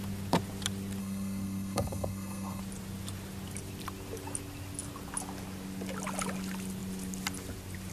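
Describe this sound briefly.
Knocks and light clicks on a kayak.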